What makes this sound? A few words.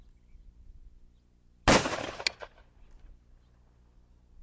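revolver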